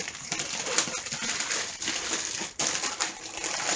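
Thin clear plastic bag crinkling and crackling in the hands as a diamond painting toolkit is pushed back into it, with a brief break partway through.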